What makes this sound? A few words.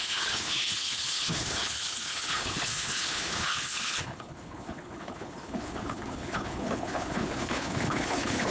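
steam locomotive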